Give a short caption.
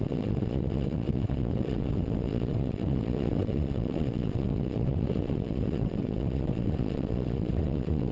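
Steady wind rush buffeting the microphone at highway speed, with a 2005 Honda CBR600 F4i's inline-four engine running underneath at a constant cruise.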